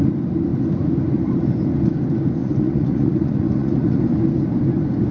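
Steady cabin noise inside a Boeing 737-800 climbing after takeoff: the drone of its CFM56-7B engines and rushing air, heard from a window seat over the wing.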